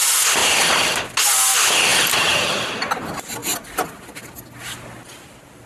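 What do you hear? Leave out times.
Steel square tubing being handled and clamped on a steel table, with clicks and scraping.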